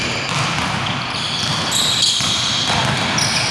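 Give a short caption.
Basketball game sounds on an indoor hardwood-style court: the ball bouncing and short, high-pitched sneaker squeaks on the floor, repeating throughout.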